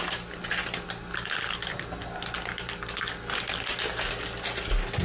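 Crinkling of a plastic bag of shredded mozzarella as it is handled and shaken out, irregular crackles coming and going.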